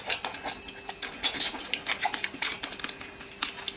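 A person biting into and chewing glazed braised pork belly: a sharp click at the start as the bite is taken, then a run of irregular wet mouth clicks and smacks.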